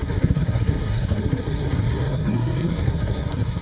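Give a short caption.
Off-road vehicle engine idling steadily with an even low pulse.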